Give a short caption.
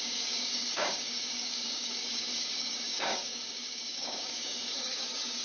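Steady hissing machine noise with a low hum from the Wood-Mizer LT15 band sawmill running between cuts, with no blade in the wood.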